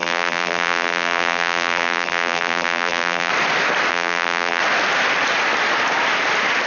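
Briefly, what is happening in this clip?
Large audience applauding steadily after the piece ends.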